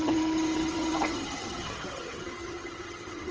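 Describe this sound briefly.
Wood lathe running at high speed with a steady whine, a cloth rubbing wax onto the spinning yew vase.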